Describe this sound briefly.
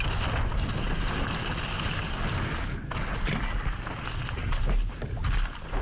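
Electric mountain bike ridden along a dirt singletrack strewn with dry leaves and twigs: tyres crunching over the litter, the bike knocking and rattling over bumps, and wind rushing on the microphone.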